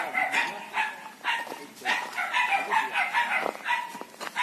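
Short animal calls repeating every few tenths of a second, with one knock about three-quarters of the way through.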